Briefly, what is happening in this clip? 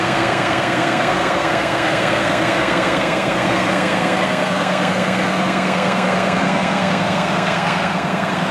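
Diesel engines of International Harvester tractors running steadily as the tractors drive past one after another, led by an International 1066 Turbo with its turbocharged diesel.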